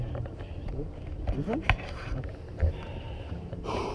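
A person's short breaths and brief wordless vocal sounds over a low rumble on the camera microphone, with a sharp click about halfway through.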